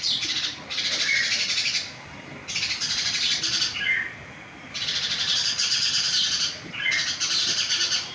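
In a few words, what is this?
house sparrow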